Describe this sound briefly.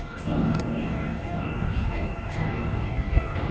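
Fog cannon on a dust-suppression truck running.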